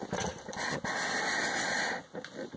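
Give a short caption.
Handling noise from the camera being picked up and moved in close: scattered knocks and clicks.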